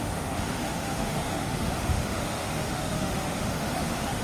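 Waterfall: a river's water crashing down over rock ledges in a steady, even rush.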